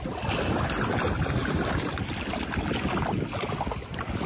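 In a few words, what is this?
wind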